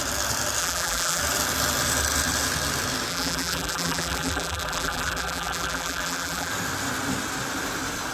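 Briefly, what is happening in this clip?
Tri-ang Hornby OO gauge model train running around the track: a small electric motor whirring through its gears, with the wheels running on the rails.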